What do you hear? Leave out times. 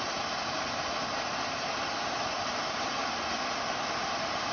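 Small gas-turbine jet engine, the gas-producer core of a turboshaft kart, running steadily at about 62,700 rpm: a loud rushing roar with high whining tones.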